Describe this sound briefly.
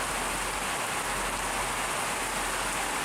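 Heavy rain pelting the ground and station platform, with two V/Line N class diesel-electric locomotives running light past underneath it.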